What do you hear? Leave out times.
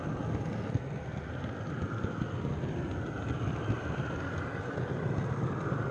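Model train running along the track, picked up close from a camera car in the train: a steady rumble of wheels on the rails with many small clicks and a wavering whine.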